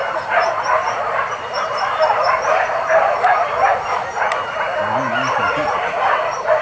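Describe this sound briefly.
A pack of hunting dogs barking and yelping together in a continuous, overlapping chorus.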